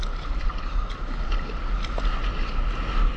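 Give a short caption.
Ocean surf rushing around a paddleboard while wind buffets the board-mounted camera's microphone in a steady low rumble, with a faint steady whistle throughout.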